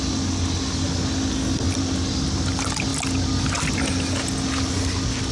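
Steady low mechanical hum, with a few short sharp clicks between about two and four seconds in.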